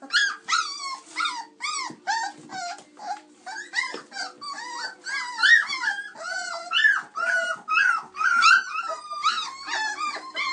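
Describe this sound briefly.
Chocolate Labrador Retriever puppies, 26 days old, whining and yipping.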